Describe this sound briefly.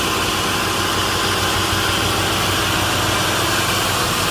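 Fire engine's engine and fire pump running steadily at high pressure, supplying a hoseline flowing water through an assault nozzle.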